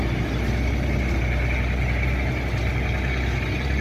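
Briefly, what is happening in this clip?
Heavy truck's diesel engine running steadily at low revs while the truck wades through deep floodwater.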